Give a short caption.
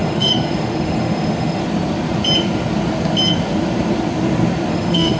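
EDUPLINK 3D LED wall clock giving short, high single beeps, about seven at uneven intervals, as its buttons are pressed and its settings are toggled between on and off.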